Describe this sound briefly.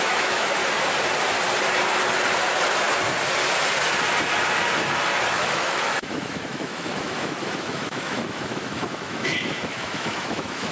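Cars driving through a flooded street, tyres splashing through deep standing water, under steady wind noise on the microphone.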